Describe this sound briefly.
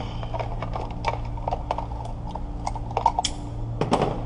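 Irregular clicks and knocks of suction cups and tools being handled, over a steady low hum.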